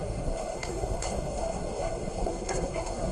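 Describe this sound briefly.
Tarot cards being handled.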